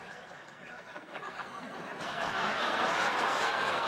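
Sitcom studio audience laughing, low at first and swelling to a full laugh from about two seconds in.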